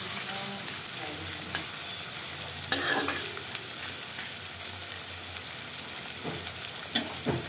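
Sliced onions sizzling in hot oil in an iron kadai, being fried toward brown, while a spatula stirs them and scrapes and knocks against the pan, with the sharpest knock about three seconds in.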